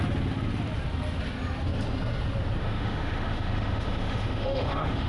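Steady low rumble of a motor vehicle running, with a short high-pitched voice at the start and another brief voice near the end.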